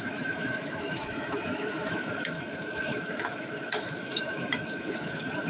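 Sliced garlic frying in hot oil in a wok: a steady gentle sizzle with scattered small pops and crackles, and a few sharp taps of a wooden spatula on the wok.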